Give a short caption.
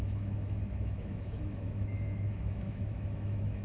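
Steady low rumble of a Thalys TGV high-speed train running at speed, heard inside the passenger car, with a faint high whine and a couple of small clicks.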